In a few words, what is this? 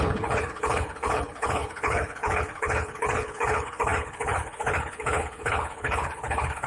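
tractor engine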